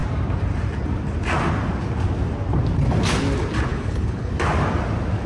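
Three loud bangs, roughly a second and a half apart, over a steady low rumble.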